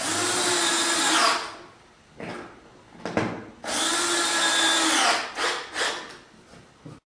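Cordless drill/driver driving two screws into wood, each run about a second and a half, the motor's pitch dropping as the screw seats. A few light knocks of handling follow.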